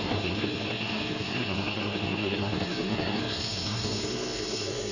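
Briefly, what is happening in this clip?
A freight train running, heard from aboard a car: a steady rumble and rattle of wheels on rails with sustained wheel squeal.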